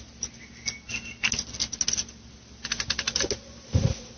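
Light clicks and taps of a Keihin CV carburetor's metal body and linkage being handled and turned over in the hands, coming in quick runs of ticks, with two dull thumps near the end.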